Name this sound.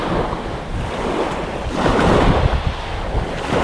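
waves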